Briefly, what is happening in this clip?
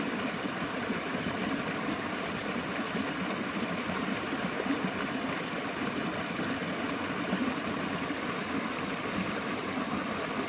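A small stream cascade spilling over rocks into a pool: a steady rush of flowing water.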